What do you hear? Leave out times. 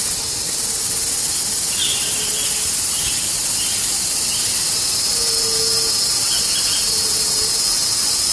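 Loud, steady high-pitched insect chorus, an unbroken shrill hiss.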